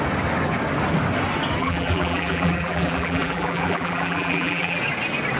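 Kiddie train ride running along its track: a steady mechanical noise.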